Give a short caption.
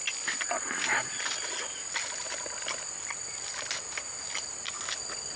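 A man eating roasted duck eggs.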